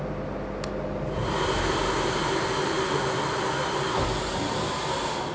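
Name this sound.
CNC lathe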